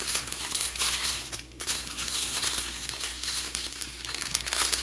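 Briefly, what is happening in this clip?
Plastic packaging crinkling and rustling as it is handled, a run of small crackles.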